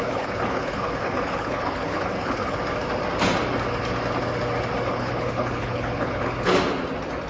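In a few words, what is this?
lathe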